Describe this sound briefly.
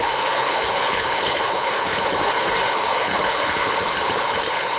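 Vintage Wear-Ever Popcorn Pumper hot air popper running: its fan and heater blow steadily with a constant whine, while popcorn kernels pop and rattle in the chamber as many sharp clicks.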